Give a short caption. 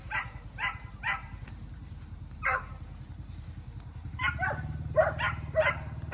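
A dog barking.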